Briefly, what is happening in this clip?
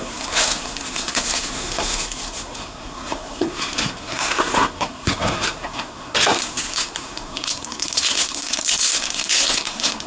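2021 Panini Contenders Baseball hobby packs handled and torn open by hand.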